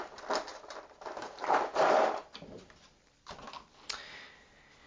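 Clear thermoformed plastic insert for miniatures being handled, with plastic rustling and light knocks, then a single sharp click about four seconds in.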